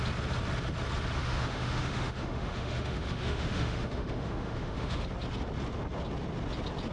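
SAME tractor's diesel engine running steadily under way as the tractor drives along a paved road.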